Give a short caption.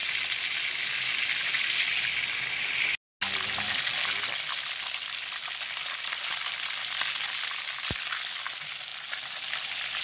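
Whole tilapia shallow-frying in hot oil in a pan: a steady sizzle with dense crackling spatter.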